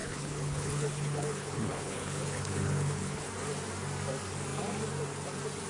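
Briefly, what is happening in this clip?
Honey bees buzzing in a steady, low hum around an opened hive.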